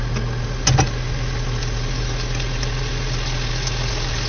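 Pasta cooking water simmering and sizzling in a frying pan with linguine and cherry tomatoes, over a steady low hum. Two sharp clicks come in the first second.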